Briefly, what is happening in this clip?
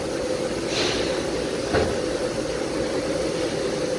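Mitsubishi CNC laser cutting machine at work on 1.6 mm sheet metal: a steady machine hum with hiss.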